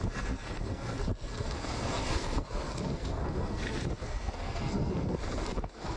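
Loud wind buffeting a GoPro HERO10's microphone during a ski run downhill, a rough, fluttering rush mixed with the rasp of skis on snow, with brief dips in level.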